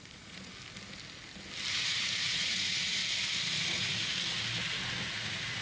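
American Z Line Z scale GP30 locomotive and its cars running around a small loop of Rokuhan track. About one and a half seconds in, the running sound jumps to a steady high hiss with a low hum as the throttle is turned up to maximum speed.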